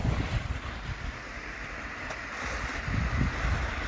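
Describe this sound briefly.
Car tyres hissing through wet slush as traffic passes on a snowy street, swelling and fading, with wind rumbling on the microphone.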